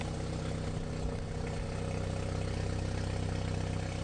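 BMW G30 530i exhaust at a steady cold-start idle, heard at the tailpipe. The engine is its 2.0-litre turbocharged four-cylinder, and it runs like this because it is still cold.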